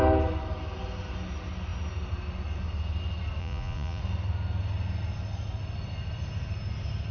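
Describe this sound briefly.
CSX freight locomotive's multi-tone air horn.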